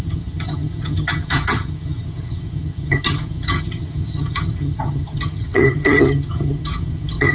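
Light clicks and taps of hands fitting paper cylinder base gaskets over the studs of a Rotax 377 crankcase and pressing them flat. There are a few louder knocks about six seconds in, over a steady low hum.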